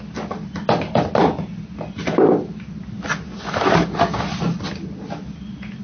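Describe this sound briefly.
A run of sharp plastic thunks and knocks.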